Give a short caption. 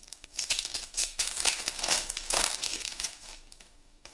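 Foil wrappers of Panini Contenders football card packs crinkling and tearing as they are ripped open by hand, in irregular bursts of crackle.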